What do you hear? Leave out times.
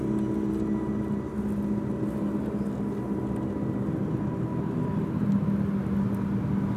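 Electric motor and gear drive of a 1:10-scale RC4WD Land Rover Defender 90 crawler whining steadily as the truck crawls over dirt, with a thin high tone over a lower hum.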